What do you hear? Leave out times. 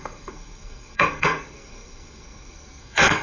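Several sharp knocks and clatters of a small hard object on a hard floor, some in quick pairs like a bounce.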